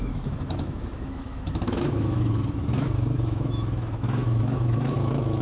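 Motorcycle engine running along a rough dirt track, getting louder about a second in as the throttle opens, with a few knocks and rattles over the bumps.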